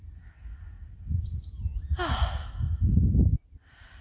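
A runner breathing hard after about ten miles of running: a loud sighing exhale about two seconds in, a heavy rushing breath just after, and a quick intake of breath near the end, over a low rumble of wind on the microphone.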